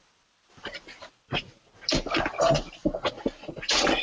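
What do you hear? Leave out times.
Irregular clicks, taps and rustles of things being handled on a desk.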